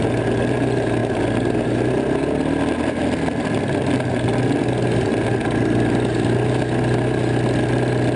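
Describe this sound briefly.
Engine of a vintage 1970 Hustler 6x6 ATV running steadily, its pitch stepping up and down several times as the throttle changes.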